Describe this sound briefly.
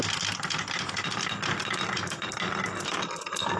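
Marbles and small balls rolling and clacking along a handmade wooden marble run: a rapid rattle of clicks on wood that thins out to a few scattered knocks.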